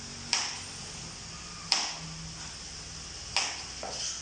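Kitchen knife cutting through a vegetable onto a plastic cutting board: three sharp knocks about a second and a half apart, with a softer one near the end.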